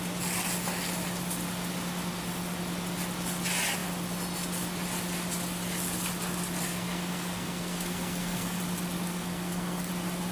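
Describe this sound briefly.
Fire hose stream hissing as it sprays water onto a burning car, over the steady, unchanging drone of the fire engine's pump engine feeding the line.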